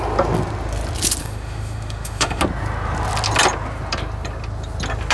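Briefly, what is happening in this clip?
Steel tow chain clinking and rattling as it is fed down through a bus's frame, with a handful of short, sharp metal clanks over a steady low engine hum.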